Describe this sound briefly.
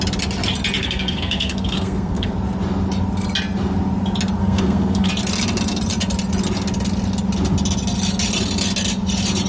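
CNC 3D wire bending machine forming a steel-wire car seat spring: a steady hum with bursts of clicking and rattling as the bending head bends and feeds the wire.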